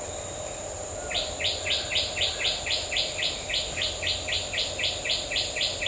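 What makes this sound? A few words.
koel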